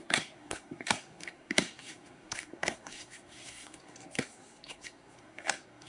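Topps Stadium Club Chrome trading cards flipped through by hand, the stiff glossy cards flicking and sliding against each other in short, irregular soft clicks that come thicker in the first half and thin out toward the end.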